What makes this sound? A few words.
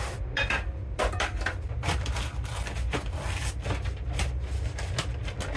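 paper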